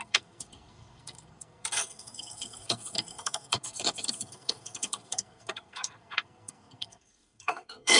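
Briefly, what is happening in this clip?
Wire balloon whisk clinking and scraping against the sides of a stainless steel saucepan in quick runs of clicks, with short pauses, as beef stock is whisked into a roux for espagnole sauce.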